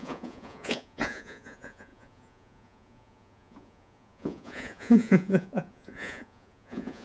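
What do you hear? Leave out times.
Jug puppies (Jack Russell–pug mixes) play-fighting, making short growls and yaps in bursts.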